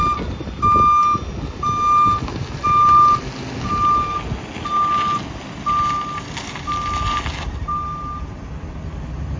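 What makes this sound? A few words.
backup alarm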